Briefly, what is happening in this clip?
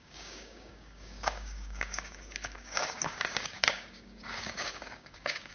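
Rustling, crinkling and tearing of a small accessory packet's wrapping being opened by hand, in short irregular crackles with brief pauses.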